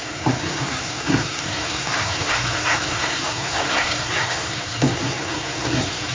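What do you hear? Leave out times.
Sliced onions sizzling in hot oil in a non-stick kadai, frying toward a light golden brown, stirred with a wooden spatula that scrapes now and then.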